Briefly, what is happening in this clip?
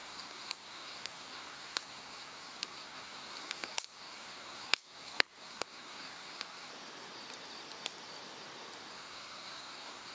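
Japanese cedar firewood crackling in an open fire.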